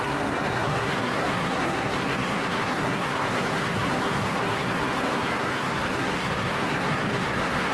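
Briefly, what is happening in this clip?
Steady rushing of wind and water past a moving motorboat's bow, heard through the boat-mounted camera's microphone. It swells and eases a few times.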